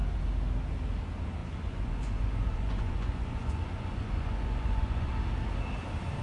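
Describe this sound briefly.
Steady low rumble of a double-decker regional train coach running on the rails, heard from inside the carriage.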